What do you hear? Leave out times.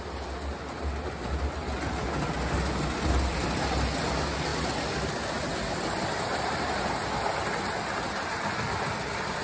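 O scale three-rail model trains running on tubular steel track: a steady whir of the locomotive motors and rumble of wheels on the rails.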